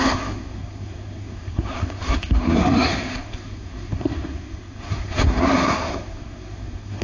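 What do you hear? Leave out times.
Needle and silk thread being drawn through 11-count cross-stitch fabric, stitch after stitch.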